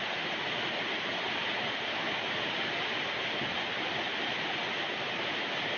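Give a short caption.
Heavy rain falling, a loud, steady, dense hiss with no let-up.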